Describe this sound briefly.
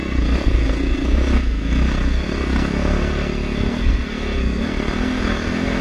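Dirt bike engine running as it is ridden along a rocky trail, the revs rising and falling with the throttle all the way through. Heavy low wind rumble on the microphone lies under it.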